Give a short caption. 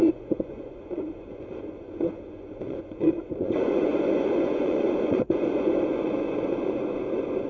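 Spirit box sweeping through radio frequencies.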